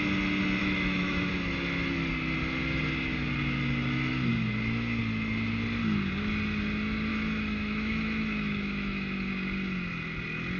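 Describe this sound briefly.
Yamaha snowmobile engine running at speed, heard up close from the handlebars. Its pitch holds steady.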